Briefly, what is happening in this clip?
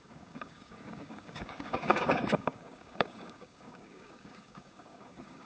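Paddle strokes and water lapping and splashing against an inflatable tandem kayak on calm sea, with occasional sharp splashes and knocks.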